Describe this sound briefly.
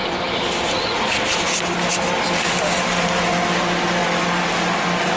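Handling noise from the camera being moved: scattered clicks and rustles.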